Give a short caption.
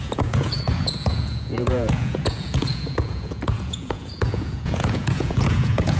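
Basketball dribbled hard and fast on a plastic tile court floor, a quick, steady run of bounces, with people's voices in the background.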